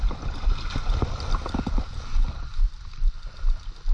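Wind buffeting the camera microphone, a heavy uneven rumble, with a few short knocks from handling the rod and landing net in the first couple of seconds.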